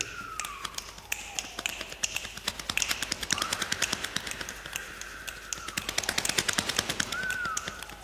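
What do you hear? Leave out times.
A group soundscape made with bodies.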